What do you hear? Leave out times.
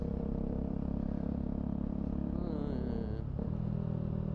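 Motorcycle with an aftermarket Akrapovic exhaust riding on the road.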